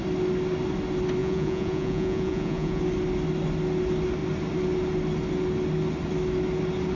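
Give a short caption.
Jet engines at idle heard from inside the cabin of a Boeing 767-300ER as it taxis: a steady rumble with a constant hum running through it.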